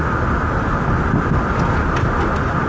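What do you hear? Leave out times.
A Maltese puppy moving about a playpen floor.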